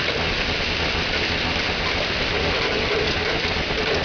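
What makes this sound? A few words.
rain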